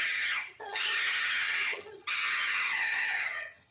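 Four long, loud, harsh screams in a row, with short breaks between them.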